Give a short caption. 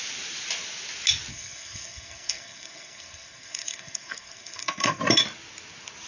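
Steel gearbox gears and shaft clinking and knocking against each other and a steel plate as they are handled and set down.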